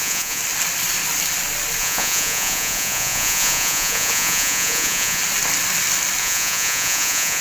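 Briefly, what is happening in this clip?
Spiced masala with coconut milk sizzling as it fries in oil in a pan, stirred with a silicone spatula.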